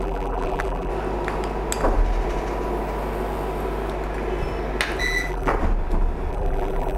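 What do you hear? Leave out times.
Steady hum of an induction cooktop's cooling fan running under a pan of milk.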